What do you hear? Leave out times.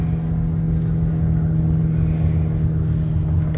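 A steady motor hum holding one unchanging pitch throughout, with a few faint clicks from wooden hive frames being handled.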